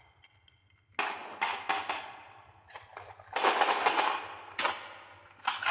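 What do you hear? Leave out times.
Marbles clattering in a plastic toy dump truck's bed, in several bursts of rapid clicking.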